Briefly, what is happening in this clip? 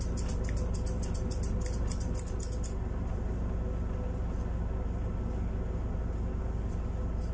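Grooming scissors snipping fur in several runs of quick cuts, with pauses between runs, over a steady low hum.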